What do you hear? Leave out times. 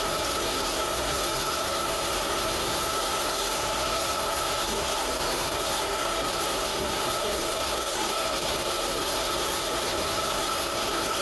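SIEG X3 CNC mill's spindle running at 2700 RPM while an end mill takes a light 0.1 mm facing pass across an aluminium block at 200 mm/min.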